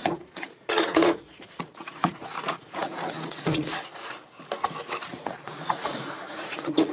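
Cardboard box being opened by hand: a tool run along the taped seam, then the flaps and cardboard insert pulled open, with irregular scraping, rubbing and knocks of the cardboard.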